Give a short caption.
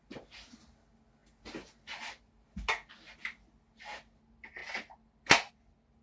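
Metallic clicks and clacks of a Glock pistol in a Roni Mini carbine conversion kit being handled and readied for blank firing. Faint scattered clicks come first.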